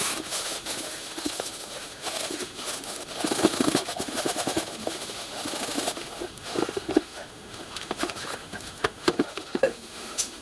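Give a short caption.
A soldered metal water tank being scrubbed by hand with a scourer in soapy water: rough, repeated rubbing and scraping strokes against the metal.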